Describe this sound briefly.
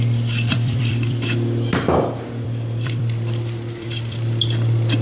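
Small clicks and ticks of a Phillips screwdriver turning the butt plate screws out of a rifle stock.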